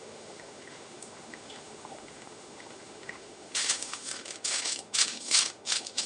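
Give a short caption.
Liquid seasonings poured into a stainless steel saucepan.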